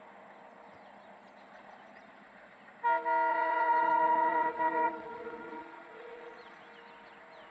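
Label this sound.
train horn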